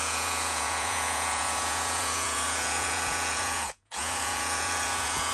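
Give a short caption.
Milwaukee M12 FUEL 2416 cordless SDS Plus rotary hammer running free with no bit in the chuck, a steady motor whine.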